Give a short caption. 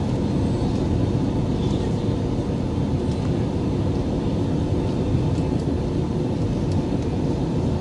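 Steady jet-engine and airflow noise inside an airliner cabin on approach to landing, a constant low rumble.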